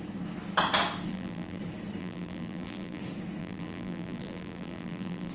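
A short clatter of a hard object, like a dish or utensil, being handled or set down about half a second in, followed by a few faint clicks, over a steady low hum.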